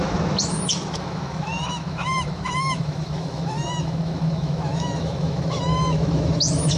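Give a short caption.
Infant long-tailed macaque crying in short arched coos, often two or three in quick succession.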